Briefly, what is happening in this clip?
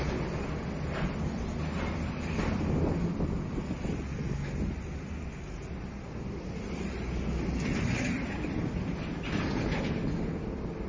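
Heavy diesel trucks, Hino container tractor-units among them, labouring up a slope past the microphone, mixed with motorcycles in the traffic. The engine and tyre noise is continuous and swells and fades as each vehicle goes by.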